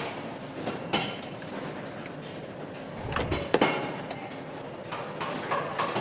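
Steady mechanical din of an engine assembly line with scattered metal clanks and knocks, the loudest about three and a half seconds in and again near the end.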